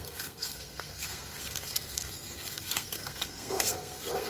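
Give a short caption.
Maize husks and stalks rustling and snapping as ears of corn are pulled by hand.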